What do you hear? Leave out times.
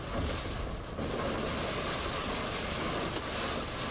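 Plastic sheeting and a coat rustling as a person moves around and settles into a cramped shelter. The rushing comes in several long swells.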